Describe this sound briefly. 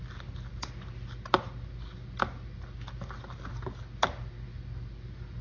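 Sticky glue-and-activator slime being kneaded and squeezed by hand in a bowl, giving irregular sharp clicks and pops.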